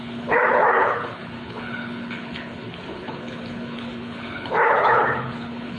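A dog barks twice, once about half a second in and again about four and a half seconds in, over a steady low hum.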